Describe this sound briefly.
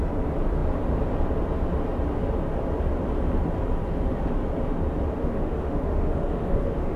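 Steady drone of a coach's diesel engine and tyre-on-road noise heard inside the driver's cab while cruising at about 90 km/h on the highway, with a faint steady whine over the low rumble.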